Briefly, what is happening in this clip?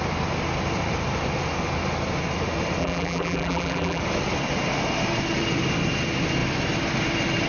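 Trailer-mounted wood crusher (wood chipper) running steadily while chipping wood, a continuous loud mechanical drone with a steady high whine over it.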